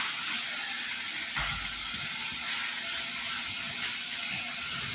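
Beef frying in oil in a pan: a steady sizzle.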